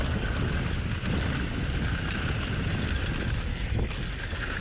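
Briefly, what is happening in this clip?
Wind buffeting a GoPro's microphone as a downhill mountain bike rolls fast over a dirt trail, with steady tyre noise and a few short knocks and rattles from the bike over bumps.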